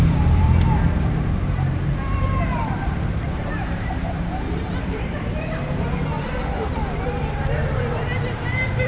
Carrera, Bogotá, Colombia - Parque La Araña, Venecia
It is a park in the Venecia neighborhood in the south of the city. A constant wind is evident. Car and motorcycle engines passing from time to time through the quietest part of the neighborhood. Constant dog barking. People running and whistles and shouts of young people who inhabit the neighborhood, maintaining a common slang within the area.